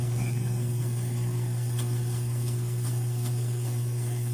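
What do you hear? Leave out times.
Soy broth simmering around rice noodles in an aluminium wok over a gas burner: faint, scattered pops and ticks over a steady low hum.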